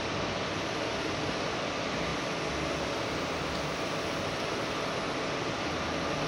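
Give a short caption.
Milling machine running steadily while cutting teeth in a steel bevel gear blank on a dividing head, with a constant wash of noise from the machine and the cutting fluid splashing over the work.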